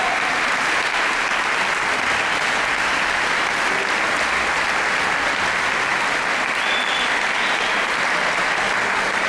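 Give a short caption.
Large audience applauding steadily, welcoming the orchestra as it walks on stage, with a few short high whistles rising over the clapping.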